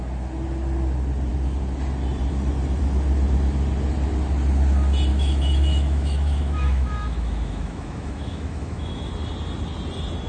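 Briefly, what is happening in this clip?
City street traffic: bus, car and motorcycle engines and tyres on the road.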